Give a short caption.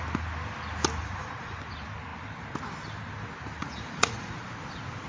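Tennis rally: sharp pops of a racket striking the ball and the ball bouncing, five in all.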